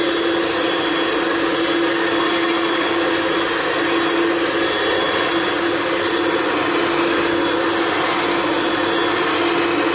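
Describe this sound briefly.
White handheld electric mixer running steadily, its beaters whipping a thin cream and milk mixture in a stainless steel bowl.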